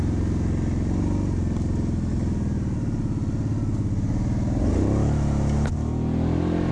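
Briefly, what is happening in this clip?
Quad (ATV) engine running under way on a dirt trail, heard from the rider's seat.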